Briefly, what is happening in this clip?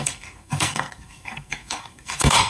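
Scattered clicks, taps and knocks of a screwdriver, small screws and plastic case parts being handled while a PowerBook 180's display is taken apart.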